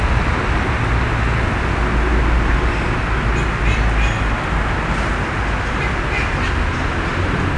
Troyes, France - Seine river in Troyes
The Seine river flowing in Troyes city is absolutely not pastoral, there's cars everywhere and dense noise pollution. We are only 10 kilometers from Clerey, where the river was a little paradise. It changes fast.